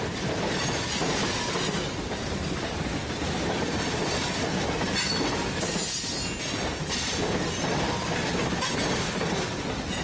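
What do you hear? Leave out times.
Freight train tank cars rolling past: a steady loud rumble of steel wheels on rail with a clickety-clack over the rail joints, and now and then a faint, brief wheel squeal.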